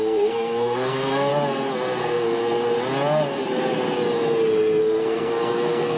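Side-by-side utility vehicle's engine running as it drives, its note wavering a little and rising briefly about three seconds in, then holding steady.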